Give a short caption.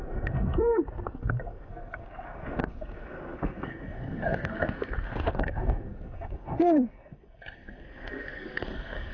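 Irregular water sloshing and gurgling from swimming at the surface while snorkeling, with surges of splashing from strokes and a couple of short falling gurgles.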